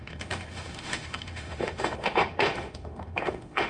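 Deck of tarot cards being shuffled by hand, giving a run of irregular sharp clicks and slaps of card on card, the loudest about two and a half seconds in.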